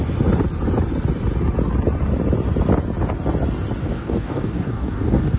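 Wind buffeting the microphone of a camera carried on a moving vehicle, a steady loud low rumble.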